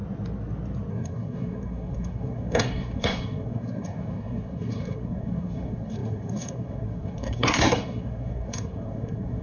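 Scissors cutting a strip of washi tape: a couple of short snips about two and a half seconds in and a louder cut about seven and a half seconds in, with faint small clicks of tape handling over a steady low hum.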